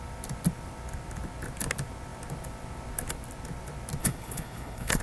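Typing on a computer keyboard: irregular keystrokes, a few scattered clicks a second, over a faint steady hum.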